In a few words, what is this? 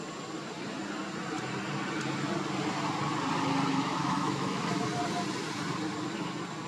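ambient noise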